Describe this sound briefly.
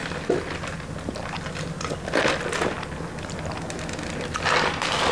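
Eating sounds at a mukbang table: crinkling of a fast-food wrapper and crunchy chewing, heard as a scatter of small sharp clicks and short rustles.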